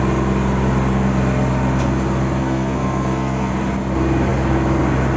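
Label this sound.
combine harvester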